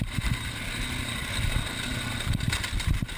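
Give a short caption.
Enduro motorcycle engine running as the bike is ridden over a bumpy dirt track, with many irregular knocks and thumps from the rough ground.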